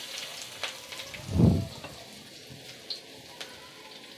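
Sliced shallots and freshly added chopped garlic frying in hot oil in a wok, a soft crackling sizzle. A single dull thump sounds about one and a half seconds in.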